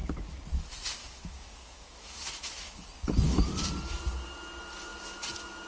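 Footsteps and rustling in dry leaves and brush outdoors, with scattered light crunches and a louder rustle about three seconds in. About four seconds in, a steady thin whistle-like tone sets in and holds.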